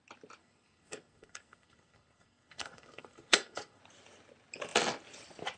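Crinkling, crackling and clicking of plastic packaging and tape being picked at by hand, in irregular short bursts, the loudest a sharp click about three and a half seconds in.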